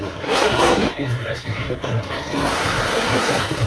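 Zipper of a padded soft-shell guitar case being pulled open along its length, a continuous rasping with a few brief catches.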